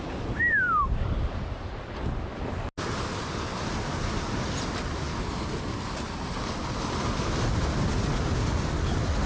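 Ocean surf breaking and washing over the boulders of a rock wall: a steady, rushing noise. A single short falling whistle sounds about half a second in, and the sound cuts out for an instant a little over two seconds in.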